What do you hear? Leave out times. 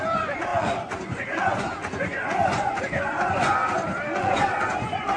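Crew and crowd shouting and cheering together while a hand-pumped antique fire engine is worked, with knocks of the pump brakes under the voices.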